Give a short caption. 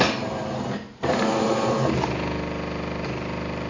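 Jura E6 fully automatic espresso machine running while it heats up for a double espresso.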